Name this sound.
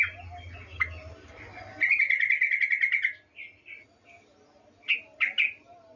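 bulbul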